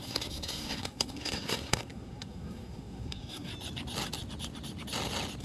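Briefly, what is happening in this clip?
The spine of a carbon-steel Mora Classic knife is scraped down a ferrocerium rod in several rasping strikes to throw sparks onto wood shavings.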